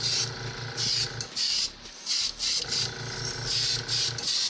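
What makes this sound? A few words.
air compressor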